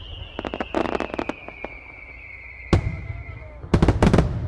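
Aerial fireworks going off in a starmine barrage: a loud bang at the start, a long whistle falling slowly in pitch over about four seconds, a flurry of crackling pops, a single sharp bang, then a rapid cluster of bangs near the end.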